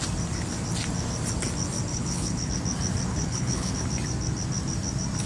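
An insect in the forest calling in a steady train of high-pitched pulses, about seven a second, over a low background rumble, with a few faint ticks.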